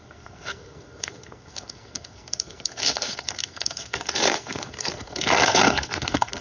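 Foil wrapper of a Panini Select football card pack being torn open by hand. A few light rustles come first, then crinkling and tearing from about two and a half seconds in, loudest near the end.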